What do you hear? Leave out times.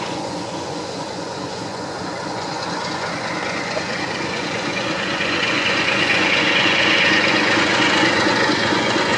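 Electroputere LDE2100 (060-DA) diesel-electric locomotive's Sulzer engine running under power as it hauls a passenger train, getting steadily louder as it comes closer.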